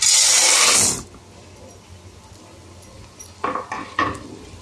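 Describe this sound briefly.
Dry vermicelli poured into an empty aluminium pan.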